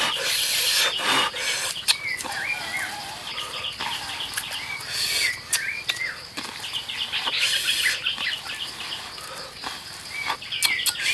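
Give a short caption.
Forest ambience.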